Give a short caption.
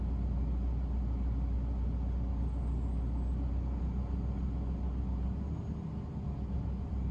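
Inside a moving 2017 Gillig BRT 40 ft transit bus: steady engine and drivetrain rumble with road and tyre noise.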